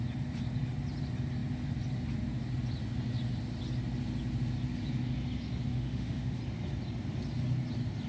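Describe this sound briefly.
A steady low machine hum and rumble, unchanging in pitch.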